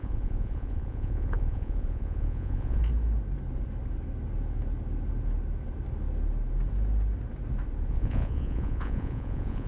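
Jeep Wrangler TJ's engine running low and slow as it crawls over a rocky trail, with a steady low rumble that swells and eases. A few faint knocks and ticks are heard from the rocks and the body.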